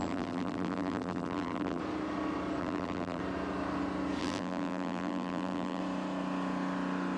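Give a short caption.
Diesel engines of a Jordan spreader, powered by a Detroit Diesel, and the locomotive pushing it, running steadily under load as the spreader works slowly past, getting louder as it comes close.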